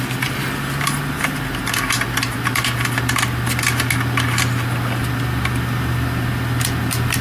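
Light plastic clicks and taps from a small Sony camcorder flash unit being handled and turned over in the hands, scattered and irregular, with a cluster about one and a half to three and a half seconds in and another near the end. A steady low hum runs underneath.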